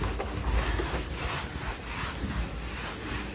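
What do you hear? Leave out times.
Cloth duster wiping marker off a whiteboard: repeated rubbing strokes.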